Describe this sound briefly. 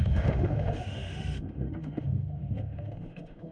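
Scuba regulator exhaust.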